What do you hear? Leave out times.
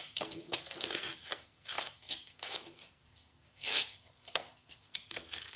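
Folded paper rustling and crackling in irregular bursts as the points of a paper star are pinched and creased by hand.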